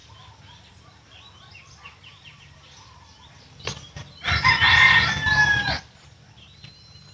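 A rooster crows once, about four and a half seconds in, for roughly a second and a half, with the pitch falling at the end. Faint chirps of small birds come before and after it.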